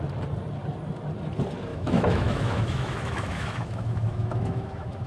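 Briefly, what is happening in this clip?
A vehicle driving slowly: steady low engine and road rumble with wind noise on the microphone.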